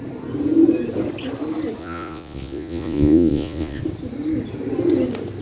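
Domestic pigeons cooing: low, wavering coos repeating every second or two. A faint higher chirp comes about midway.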